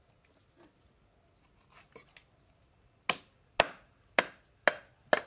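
Cleaver chopping fish on a thick wooden chopping board: five sharp chops about two a second, starting about three seconds in. Before them come faint clicks and handling noises.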